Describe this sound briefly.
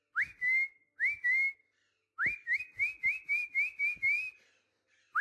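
A person whistling a training phrase for parrots to copy.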